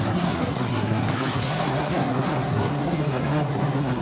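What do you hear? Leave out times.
Engines of many old pre-1970 banger cars running and revving together in a demolition derby, several pitches rising and falling over one another.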